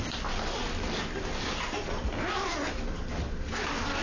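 Zipper rasps and fabric rustling as a bag is opened and searched through, with a sharp click about half a second in.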